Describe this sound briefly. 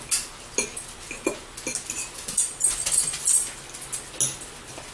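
Close-miked eating sounds: chewing and wet mouth smacks, with scattered light clicks of a fork.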